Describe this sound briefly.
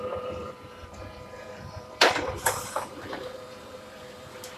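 HP LaserJet M1005 multifunction laser printer running a copy job: a steady motor hum.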